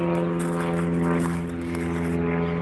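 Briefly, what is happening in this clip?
A steady engine drone, holding one unchanging pitch throughout.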